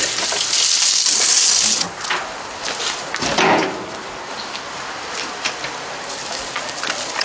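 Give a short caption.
Clatter and rustling as a wheelchair is handled and lifted down from the back of a small truck.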